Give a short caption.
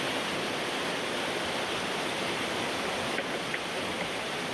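Water rushing and cascading through a culvert pipe where a beaver dam is being broken open: a steady, unbroken rush as the flooded pond drains.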